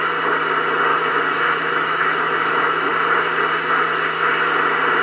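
CB radio receiver hissing with steady band static on 27.005 MHz (FCC CB channel 4), with an open channel and no station coming through. A steady low hum runs under the hiss.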